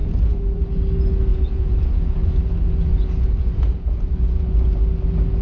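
Airliner cabin noise as the aircraft rolls along the ground: a strong low rumble with a steady hum that sinks slightly in pitch, and one click about three and a half seconds in.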